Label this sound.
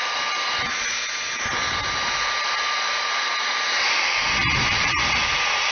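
heat gun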